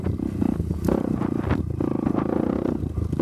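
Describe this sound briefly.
Off-road motorcycle engine running under way on a dirt trail.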